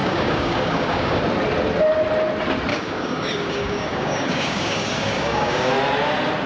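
Vintage wooden electric tram running on street track, a steady rattling rumble from wheels and body, with a few brief squealing tones as it takes a curve.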